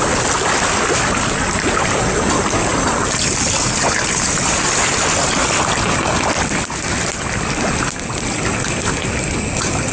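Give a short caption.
Campfire crackling, with scattered sharp pops over a steady hiss.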